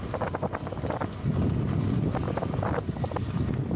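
Motorcycle ridden along a bumpy dirt track: the engine running under wind buffeting the microphone, with frequent irregular knocks and rattles as it goes over the ruts.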